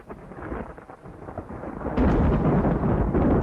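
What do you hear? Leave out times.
Rolling thunder over rain.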